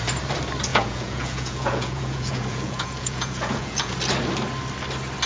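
Diesel engine of a small Komatsu bulldozer running steadily, with scattered short clicks and knocks over it.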